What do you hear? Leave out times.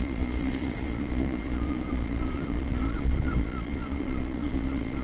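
A train approaches slowly across station pointwork at a distance.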